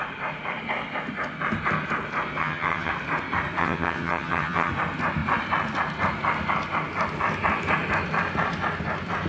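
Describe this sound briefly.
Recorded steam-locomotive sound from the ESU Loksound V4 decoder in a Bachmann OO-gauge GWR 45xx Prairie tank.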